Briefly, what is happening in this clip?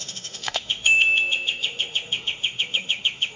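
Grey-cheeked bulbul (cucak jenggot) singing its rapid 'besetan' chatter.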